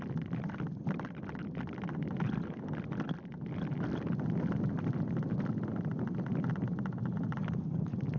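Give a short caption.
Loud wind noise on a handlebar-mounted camera's microphone as a mountain bike rides fast downhill, mixed with the bike rattling and knocking over a rough dirt trail.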